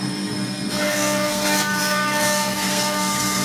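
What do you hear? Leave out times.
greenBull CNC router's spindle running at 18,000 RPM as a 1/4-inch single-flute Onsrud end mill cuts acrylic sheet.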